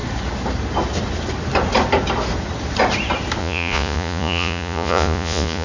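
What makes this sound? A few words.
tie-down straps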